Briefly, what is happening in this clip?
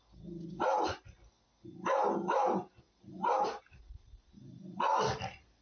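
A dog barking repeatedly at the person filming, in single barks and quick runs of two to four with short pauses between.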